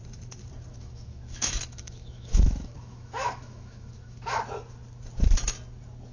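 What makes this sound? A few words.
bird feeder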